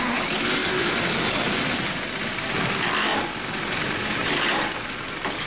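Ford-Ferguson tractor engine running, heard on an old, hissy film soundtrack, with two louder bursts around the middle.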